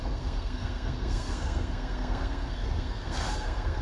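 The C11 207 steam tank locomotive moving slowly, with a low rumble and two sharp hisses of steam about two seconds apart.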